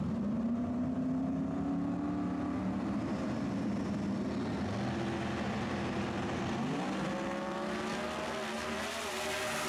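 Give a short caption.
Two drag race cars, one the twin-turbocharged Megatron Mustang, running loud at the starting line with their engine pitch held and wavering.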